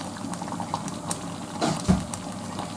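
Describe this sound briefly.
Thick hayashi-rice sauce simmering in a pot on an induction hob, bubbling and popping steadily.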